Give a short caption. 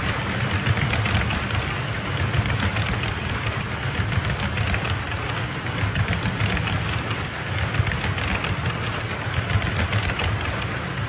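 HO-scale model tank cars and covered hoppers rolling along the track: a steady rolling rumble thick with fine clicking from the wheels over the rails and joints.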